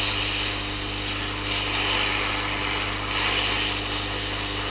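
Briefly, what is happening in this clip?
Hot air rework station blowing steadily over a circuit board to reflow solder and burn flux.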